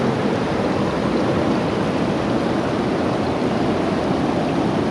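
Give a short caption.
Shallow rocky river flowing over stones and small rapids: a steady rush of water.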